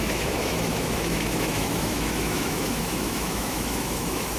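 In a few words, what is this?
vehicle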